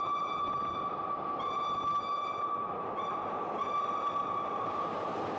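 Chicago CTA subway train pulling into an underground station and running past the platform: a loud rumble of the cars with a steady high-pitched tone over it, broken by a few short gaps.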